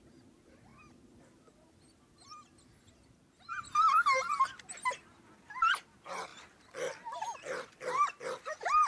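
A pack of harrier hounds baying in full cry, many overlapping howling calls with sliding pitch, starting about four seconds in and running on densely.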